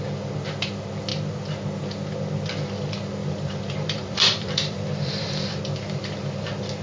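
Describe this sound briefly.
Plastic parts of an electric shaver being handled and fitted together: a few scattered sharp clicks and knocks, one louder knock late on, over a steady low hum.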